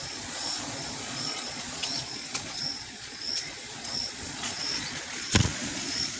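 A small bird's short, high chirp repeating steadily about twice a second. A single sharp knock comes about five and a half seconds in, and the sound cuts off abruptly just before the end.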